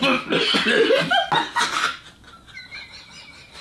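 A man coughing several times behind his hand, right after swallowing the liquid; the coughs fill the first two seconds, then die down to faint sounds.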